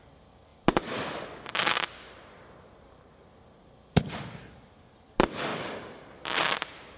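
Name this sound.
fireworks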